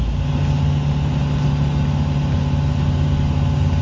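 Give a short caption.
Light propeller aircraft's piston engine droning steadily as heard inside the cockpit, its low tone shifting abruptly to a new pitch a few times.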